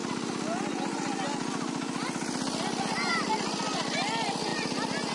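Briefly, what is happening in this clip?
A small engine running steadily with an even, rapid chug, with people's voices calling over it.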